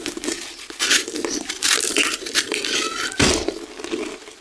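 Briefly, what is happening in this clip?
Dry sand-cement lumps crushed and crumbled by hand, gritty crunching and crackling in irregular bursts as the chunks break and the grit falls.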